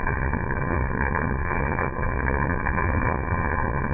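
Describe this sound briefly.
Stationary engine driving a wood saw's chain drive, running steadily, heard slowed down and muffled with no high end.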